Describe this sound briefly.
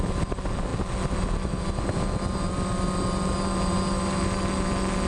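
DJI Phantom quadcopter's motors and propellers running steadily in a hover, heard loud and close from a camera mounted on the drone itself.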